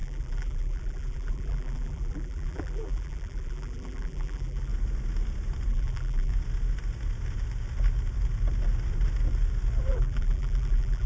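Car driving on a sleet-covered road, heard from inside the cabin: a steady low rumble of engine and tyres that grows louder as the car picks up speed, with a few faint ticks.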